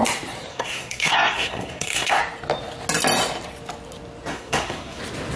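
Chef's knife cutting through the base of a celery bunch on a wooden cutting board, with several sharp knocks about a second apart as the blade and stalks hit the board.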